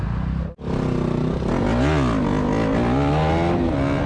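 Motorcycle engine accelerating under load. The revs climb and fall back several times as it shifts up through the gears, starting about a second in.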